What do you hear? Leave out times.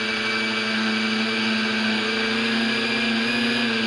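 Tricopter's electric motors and propellers whining steadily in flight, several tones together.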